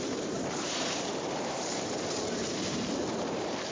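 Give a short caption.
Snowboard sliding over packed snow with wind rushing across the microphone.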